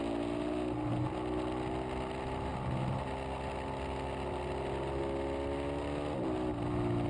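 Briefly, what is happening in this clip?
Ducati 848 Evo's 849 cc L-twin engine, heard onboard at speed over wind rush.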